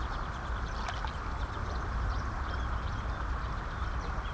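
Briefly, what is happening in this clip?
Steady rush of flowing river water.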